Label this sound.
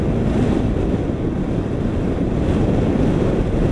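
wind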